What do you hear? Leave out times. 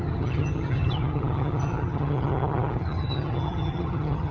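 Piston engine and propeller of a small single-engine banner-towing plane droning overhead.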